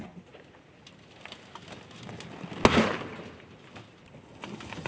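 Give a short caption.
Car tyre rolling over and crushing a series of objects on asphalt.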